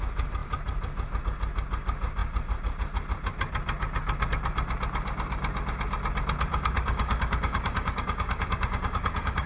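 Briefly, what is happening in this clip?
Wooden fishing boat's engine running steadily under way, with a rapid, even beat.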